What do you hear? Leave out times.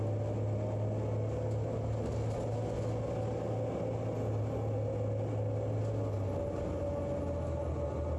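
Cummins ISL diesel engine and Allison B400 automatic transmission of a New Flyer D40LF bus, heard from inside the cabin while under way.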